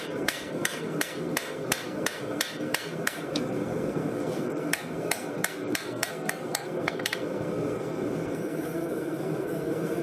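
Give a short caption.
Hand hammer striking red-hot 1080 high-carbon steel on an anvil while forging a knife blade.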